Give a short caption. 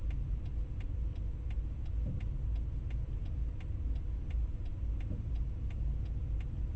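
Car being driven.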